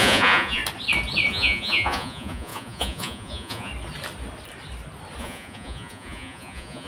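Wet chewing and lip smacks from eating rice and curry by hand, with a sharp smack just after the start as the loudest sound. About half a second in, a bird gives five quick chirps; after that only faint mouth clicks remain.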